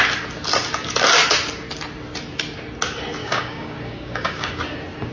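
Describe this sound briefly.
Irregular clicks, taps and short rustling knocks as bottles, a plastic cup and small packets are handled and set down on a stone countertop, with a few louder clatters; a faint steady hum sits underneath.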